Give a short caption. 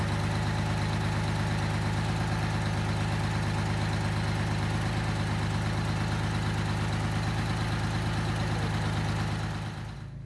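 Detroit Diesel bus engine cold-started from the rear engine bay: a few light clicks.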